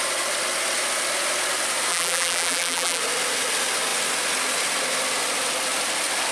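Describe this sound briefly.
Eicher 5660 tractor's three-cylinder diesel engine running steadily under load as it pulls a rotary tiller through wet paddy mud.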